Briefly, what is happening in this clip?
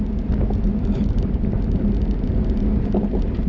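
Steady wind rumble on a bicycle-mounted camera's microphone, mixed with the hum of tyres on tarmac and scattered small clicks, as a road bike rides in a racing pack.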